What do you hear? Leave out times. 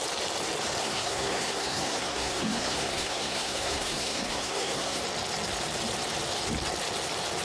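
Chicken and tagliatelle stir fry sizzling in a wok: a steady hiss.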